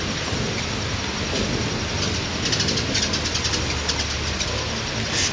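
Hummingbirds chittering around the feeders: quick series of short, high-pitched chips, thickest around two and a half to three and a half seconds in. A brief rushing sound comes near the end.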